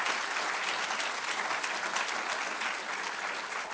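Audience applauding: many hands clapping in a dense, steady patter that eases slightly near the end.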